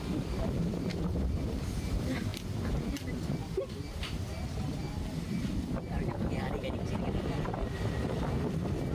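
Strong wind buffeting the microphone: a heavy, uneven low rumble with no steady pitch.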